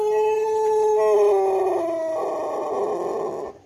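Pelung rooster's long, drawn-out crow, held on one steady pitch, then dipping slightly and turning rough and hoarse before cutting off suddenly near the end.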